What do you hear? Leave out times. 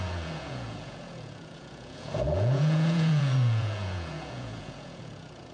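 Hyundai G4KD 2.0-litre DOHC 16-valve four-cylinder engine being revved from idle.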